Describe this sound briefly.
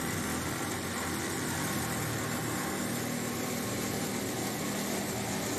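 Ryobi ONE+ HP brushless compact reciprocating saw running steadily, its blade sawing through the rusty sheet-steel firewall of a Ford F100 cab.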